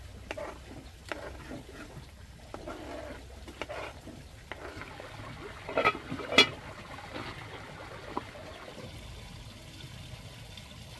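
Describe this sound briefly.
Running water with an even hiss, changing at an edit to a quieter background. Scattered knocks and clatters follow.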